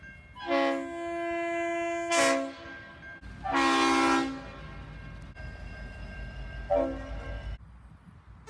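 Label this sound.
train horn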